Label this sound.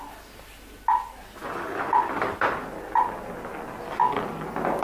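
metallic ticks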